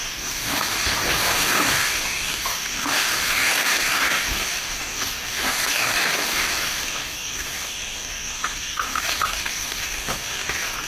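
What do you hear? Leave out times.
An Asian elephant mother and calf feeding.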